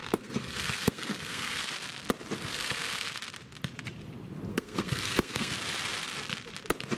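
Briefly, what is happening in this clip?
Fireworks display: a dense, rapid barrage of bangs and crackling throughout, with swells of hissing between the reports.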